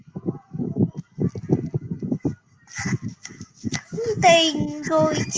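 Indistinct voice over a video call: low, choppy murmuring at first, then a higher, drawn-out voice from about halfway through, with no clear words.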